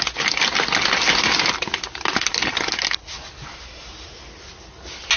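Crinkling of an MRE flameless ration heater bag and food pouch being handled and folded over for about three seconds. After that it goes much quieter, apart from one sharp click near the end.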